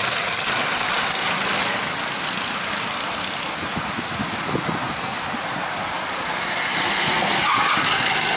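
Go-kart engines running as karts lap the track: loud at first, fading about one and a half seconds in, then rising again from about six and a half seconds in as a kart comes round toward the microphone.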